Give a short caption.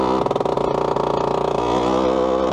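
An old tractor's two-stroke pony starting engine runs at high revs while cranking the main diesel, its note wavering in repeated surges under the load.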